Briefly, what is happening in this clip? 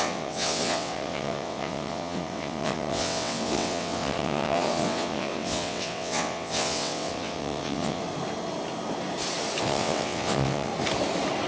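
Factory noise of a thermoforming vacuum-packaging line running: a steady mechanical hum broken by repeated short bursts of hissing and a few sharp clacks as frozen fish blocks are handled.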